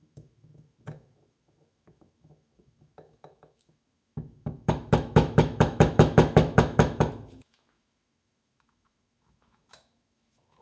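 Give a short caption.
Metal motor parts being handled and fitted together with small clicks and knocks.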